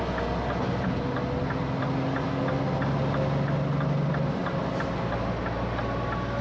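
Scania truck's diesel engine running at cruising speed on a motorway, heard inside the cab over road and tyre noise. Its steady drone swells a little about three and a half seconds in, then drops back, with a faint regular ticking throughout.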